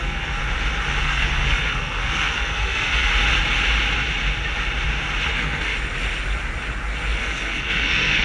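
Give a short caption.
Wind buffeting a GoPro microphone during paragliding flight.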